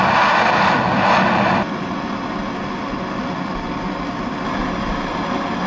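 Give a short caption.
Gas torch burning.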